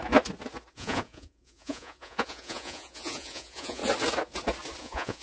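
Irregular rustling and light knocks of household items being handled and sorted in cardboard boxes and plastic bins.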